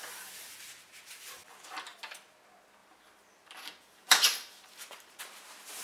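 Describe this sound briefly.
Rooftop-tent canvas rustling and being handled, with small clicks, as a metal support pole is fitted into the tent.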